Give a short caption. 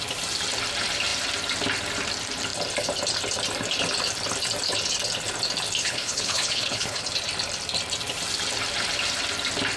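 Flour-dusted steamed rolls deep-frying in a pot of hot oil.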